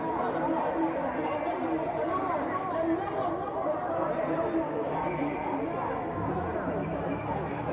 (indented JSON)
{
  "title": "shali, siwa, friday sermon",
  "date": "2010-11-19 12:15:00",
  "description": "about 6 mosque loud speaker recorded from the top of the old town called Shali",
  "latitude": "29.21",
  "longitude": "25.52",
  "timezone": "Africa/Cairo"
}